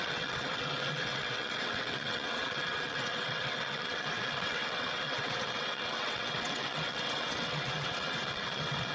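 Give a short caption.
HO-scale model train running along the track.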